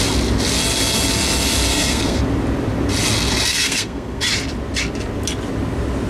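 Pressurised spray hissing from a nozzle aimed at a bare fan motor: two long blasts, then several short puffs, over a steady low hum.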